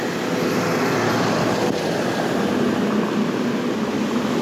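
Steady outdoor city background noise: an even rush with no distinct events.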